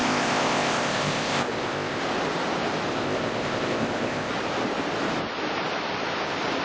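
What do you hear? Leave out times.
Loud, steady rush of a large waterfall heard close up in its spray: Vernal Fall on the Merced River.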